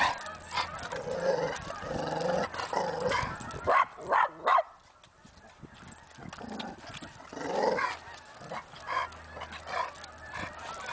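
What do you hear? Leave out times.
Two dogs, a Chow Chow and a West Highland White Terrier, playing and giving short honking yips and barks throughout.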